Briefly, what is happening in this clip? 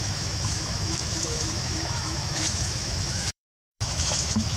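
Forest ambience: a steady high insect drone over a low rumble.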